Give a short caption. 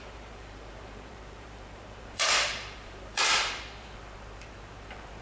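Five 10 m air pistol shots, each a sharp crack with a short echoing tail, fired at uneven intervals.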